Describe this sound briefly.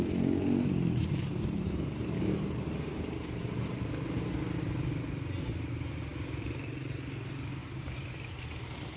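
A motor vehicle engine running close by.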